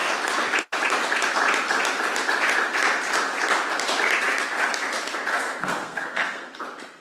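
Audience applauding, a dense patter of many hands clapping that cuts out for an instant about half a second in and then dies away near the end.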